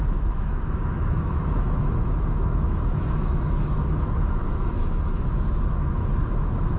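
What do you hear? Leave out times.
Car driving, a steady low rumble of engine and tyre noise that holds level throughout.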